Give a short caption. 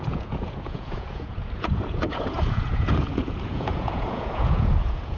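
Wind buffeting the microphone over water washing around a pedal-driven kayak hull, with small waves breaking near the shore.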